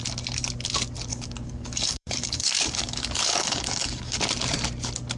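Foil wrapper of a 2010 Topps Platinum Football trading card pack crinkling and tearing open by hand, loudest about two and a half to three and a half seconds in.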